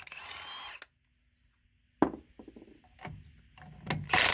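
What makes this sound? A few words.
impact wrench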